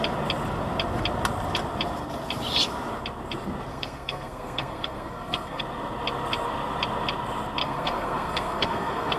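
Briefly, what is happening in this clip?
Turn-signal indicator ticking steadily in the cabin of a 2003 Jaguar X-Type 2.5 V6 manual, over the engine idling.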